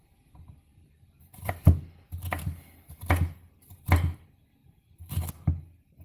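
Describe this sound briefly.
Chef's knife chopping red pepper on a wooden cutting board.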